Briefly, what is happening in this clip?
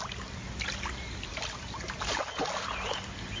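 Steady low rumble on open water.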